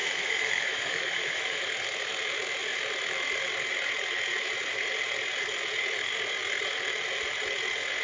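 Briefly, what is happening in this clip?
Electric milk frother with a stainless-steel jug running steadily, its motor whirring as it heats and froths milk for a latte macchiato.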